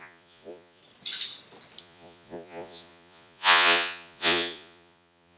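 Fur coat rustling as it is handled and pulled off: three loud swishes, the loudest about three and a half seconds in, with small clicks and knocks between.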